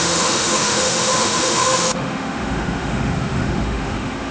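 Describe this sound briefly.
A large lathe turning and boring a solid steel billet under flood coolant: the machine's steady running with the cutting tool's steady tones over the spray.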